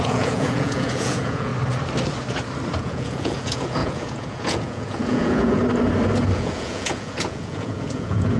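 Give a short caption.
Towboat's engine running steadily under load, pulling a grounded sailboat free, with wind and water noise and scattered knocks and splashes.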